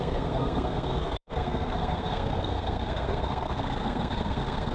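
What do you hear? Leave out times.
Belgrano Norte commuter train running at speed, heard from a coach window: a steady rumble of wheels on the rails and the rush of passing air.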